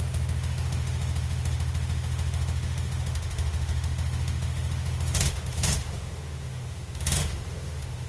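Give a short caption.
Fully rebuilt Soviet K-750 side-valve flat-twin motorcycle engine running on a test stand.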